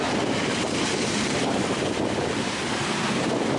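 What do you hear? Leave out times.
Jet airliner's turbofan engines passing.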